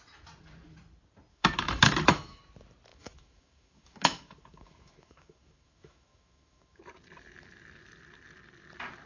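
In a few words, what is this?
pouring water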